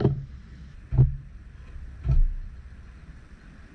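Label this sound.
mini stepper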